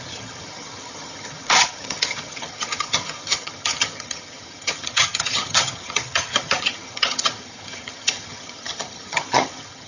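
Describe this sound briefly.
Clear plastic blister packaging being pried apart and pulled off by hand.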